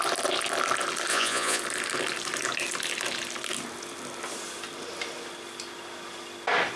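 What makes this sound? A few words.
water pouring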